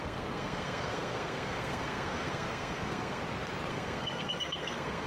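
Steady rush of wind and surf, with a quick run of short high chirps from a bird about four and a half seconds in.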